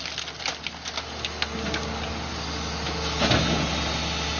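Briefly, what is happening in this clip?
LiuGong crawler excavator's diesel engine running steadily.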